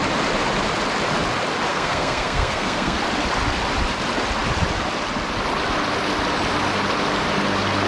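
Fast mountain creek rushing over rocks: a steady, unbroken rush of water.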